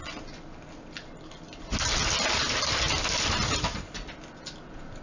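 A person chewing crispy shoestring French fries close to the microphone: a few faint clicks, then about two seconds in a crunchy, crackly stretch of chewing lasting some two seconds.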